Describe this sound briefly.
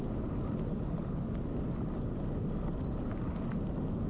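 Wind buffeting the camera microphone over the rumble of a Calibre Bossnut mountain bike's tyres rolling fast on a gravel and dirt trail, with many small clicks and rattles from the bike and loose stones.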